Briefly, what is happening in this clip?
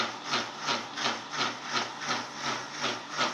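Electric mixer grinder running.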